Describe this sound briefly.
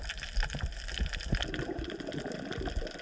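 Underwater water noise heard through an action camera's housing, a low rumble with frequent small clicks and knocks as a speared fish is handled on the spear shaft and line, over a faint steady hum.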